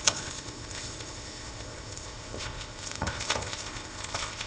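Beaten egg sizzling in hot oil in a wok as it starts to set, a steady frying hiss. A few light knocks and scrapes of a wooden spatula against the pan, once near the start and twice past the middle.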